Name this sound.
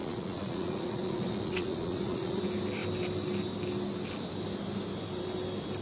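insects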